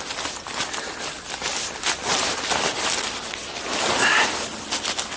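Irregular crunching and scuffing footsteps of boots on snow and rock, mixed with clothing and wingsuit fabric rustling close to a helmet-mounted microphone, with a louder rasp about four seconds in.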